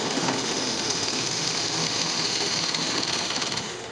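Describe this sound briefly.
Wood lathe running while a turning gouge cuts a spinning maple blank, a steady cutting noise over the machine's hum as the diameter is taken down.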